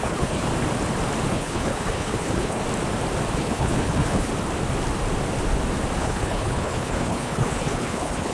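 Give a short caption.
Mountain stream flowing steadily over rocks into a shallow pool, a constant rushing and babbling of water.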